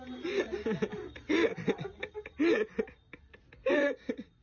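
Laughter in short repeated fits, with a few light clicks in between, dying away near the end.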